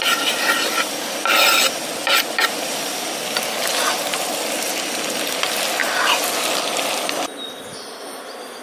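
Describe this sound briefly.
Camp cooking sounds in several short takes: scattered sharp clicks and taps of a knife and utensils on a wooden cutting board and metal bowl, over a steady hiss like food sizzling in a pan.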